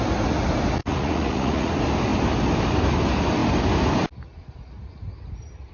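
Water gushing out of a dam outlet and down a concrete channel: a loud, steady rush of white water. It breaks off sharply about four seconds in, leaving only a faint outdoor hiss.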